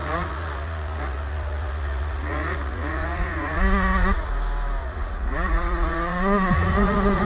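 Yamaha YZ125 two-stroke dirt bike engine heard from the bike itself, revving up and dropping back again and again as it is ridden through the gears. A steady low rumble runs underneath and stops about six and a half seconds in.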